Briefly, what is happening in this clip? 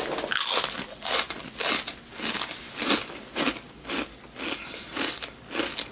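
Biting into and chewing Triscuit woven-wheat crackers: a loud crunch at the first bite.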